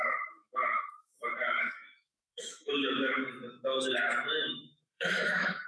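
Speech only: a man lecturing in short phrases broken by brief pauses.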